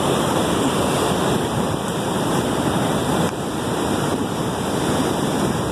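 Ocean surf breaking and churning against the rocks of a jetty: a steady, loud rush of water.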